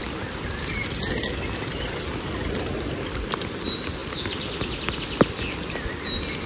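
Soft, steady background hiss with a few faint, short bird chirps, and one sharp click a little past five seconds in.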